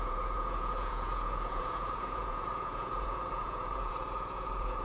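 Sears Roper mini bike's small engine running steadily while the bike rolls along, an even drone with no change in pitch.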